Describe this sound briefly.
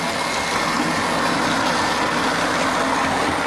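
OO gauge model diesel locomotive and coaches running along the track.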